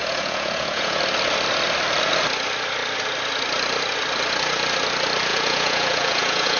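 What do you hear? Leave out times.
John Deere tractor's diesel engine running steadily under load while pulling a plough through dry soil.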